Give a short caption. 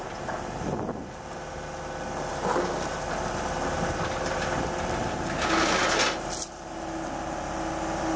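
Bobcat 435G compact excavator's Kubota V2403 four-cylinder diesel engine running steadily, with a few held higher whining tones over the engine note.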